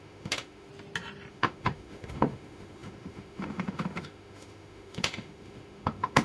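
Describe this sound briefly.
Irregular sharp metallic clicks, taps and scrapes of a screwdriver and small hand tools working on a subwoofer amplifier's circuit board and heatsink, with a faint steady hum throughout.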